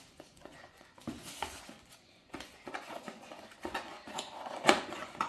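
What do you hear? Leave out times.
Cardboard box, paper and plastic packaging handled while a webcam is unpacked: irregular rustling, crinkling and light clattering of cardboard inserts.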